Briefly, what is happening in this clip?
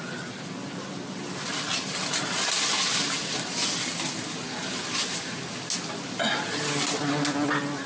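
Mostly quiet, with light rustling of leaves and branches and a few scattered sharp snaps or clicks among the foliage. There is no steady sawing rhythm.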